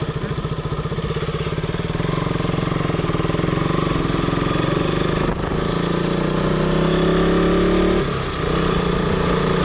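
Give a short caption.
Motorcycle engine running on the road at a steady pace, over a low rumble of wind.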